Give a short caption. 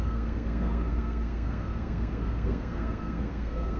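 Keihan 2200 series electric train car running between stations.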